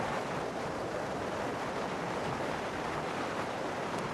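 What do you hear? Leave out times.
Steady wind rush over the microphone of a moving motorcycle, with engine and road noise blended underneath.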